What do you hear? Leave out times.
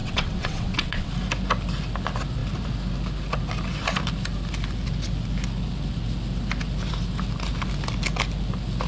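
A sheet of origami paper being handled and folded by hand: scattered light crinkles and rustles with a few sharper snaps as creases are pressed.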